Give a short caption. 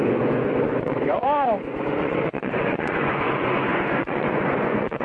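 Interstate traffic passing close by, with the steady hum of heavy truck engines.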